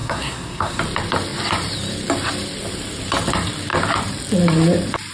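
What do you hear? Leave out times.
A wooden spatula stirs and scrapes masala idli pieces in a non-stick pan over a faint frying sizzle, in quick uneven strokes.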